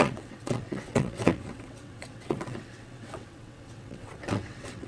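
A 12 mm ratcheting wrench clicking in short, irregular spurts with light metallic knocks as the shifter plate's nuts are snugged up, over a faint low hum.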